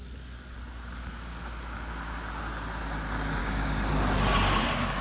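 A motor vehicle approaching and passing, its engine and tyre noise growing louder to a peak about four seconds in, then fading.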